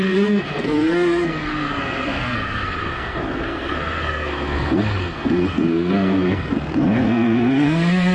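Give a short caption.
KTM two-stroke motocross bike engine running hard, its pitch rising and falling again and again as the throttle is opened and closed through the gears.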